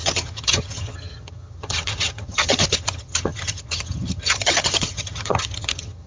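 Masking tape being pulled off the roll in short crackly rips and smoothed down onto a laminated furniture board, with a single knock about five and a half seconds in.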